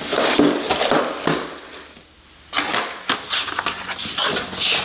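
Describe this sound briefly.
A cardboard LEGO set box handled on a table: sharp taps and knocks with short scraping slides.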